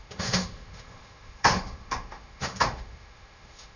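A ladder being turned around and set down: a few sharp knocks and scrapes, the loudest one near the middle.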